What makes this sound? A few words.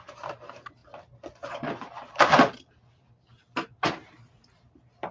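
cardboard box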